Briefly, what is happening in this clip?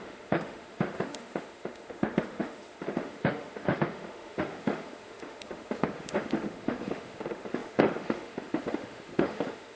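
Fireworks display.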